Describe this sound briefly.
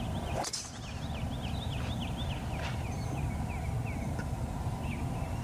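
Golf driver striking a ball off the tee.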